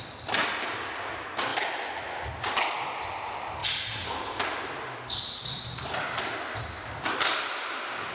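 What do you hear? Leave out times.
Squash rally.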